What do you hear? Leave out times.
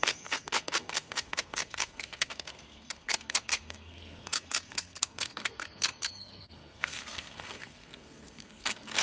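A knife blade scraping the charred, burnt surface off a piece of fire-roasted salt fish, in quick repeated strokes.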